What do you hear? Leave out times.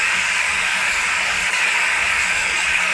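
Steady, loud hissing drone of a ship's engine-room machinery and ventilation, with a faint low hum underneath.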